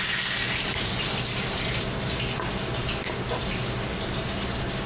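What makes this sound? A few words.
water tap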